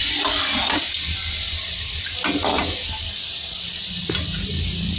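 Mawa-and-maida dough balls deep-frying in oil on a low flame: a steady faint sizzle, with a few short clicks and scrapes of a slotted spoon in the pan, mostly in the first three seconds.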